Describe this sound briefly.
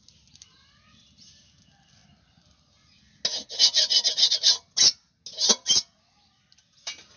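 Pitha frying with a sizzle in an oiled iron kadai while a metal spatula scrapes and clicks against the pan, lifting the pitha out.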